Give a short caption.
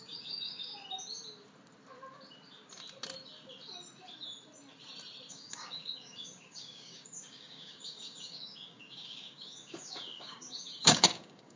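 Mini lop rabbit chewing fresh anise fronds up close: a fast, continuous crisp crunching.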